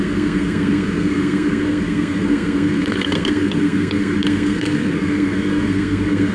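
Steady low mechanical hum with a faint hiss, like room air handling. A quick run of faint light clicks comes about halfway through.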